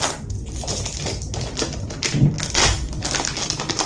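Clear plastic packaging crinkling and crackling as it is handled, in a run of short crackles, the loudest about three seconds in.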